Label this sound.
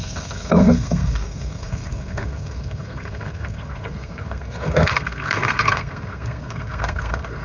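cooking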